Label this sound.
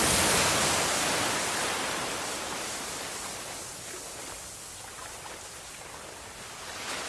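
car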